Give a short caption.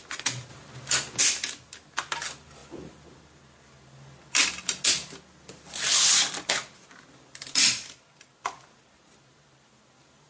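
Fold-out DVD case with plastic disc trays being handled: clusters of sharp clicks and taps, with a few longer sliding, rustling stretches between quiet pauses.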